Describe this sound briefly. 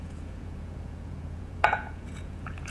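Wooden chopsticks, a wooden spatula and the rim of a ceramic bowl tapping and clinking against a glass jar while wet fruit slices are packed into it. The clinks come singly and in small clusters, some ringing briefly.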